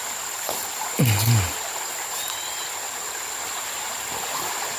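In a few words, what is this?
stream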